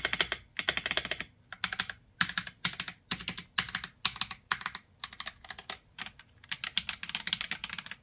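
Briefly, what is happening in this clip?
Redragon K631 Castor Pro mechanical keyboard with its custom yellow linear switches being typed on.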